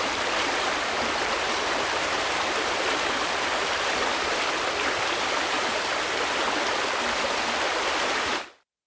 Soundscapes > Nature
water-in-stream-16801
relaxing water flowing through a stream
liquid, relaxing, water